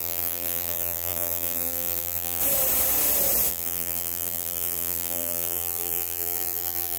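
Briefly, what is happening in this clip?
Steady machine hiss with faint humming tones from an Elumatec SBZ 150 CNC aluminium profile machining centre running; no separate cutting strokes or knocks stand out.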